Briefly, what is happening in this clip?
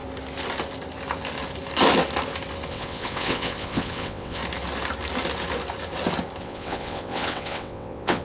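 Paper and plastic packaging rustling and crinkling as a mailer envelope is torn open and a bagged part is handled, in irregular bursts with a few sharp clicks, over a faint steady hum.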